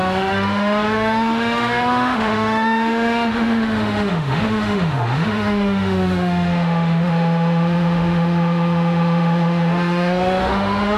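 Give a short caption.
Ferrari F430 GT2/GTC racing car's 4.0-litre V8 engine at full race pace, heard from inside the cockpit.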